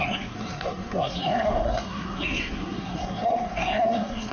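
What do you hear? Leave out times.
Birds calling.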